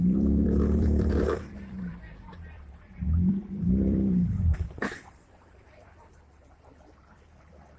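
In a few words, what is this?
car engine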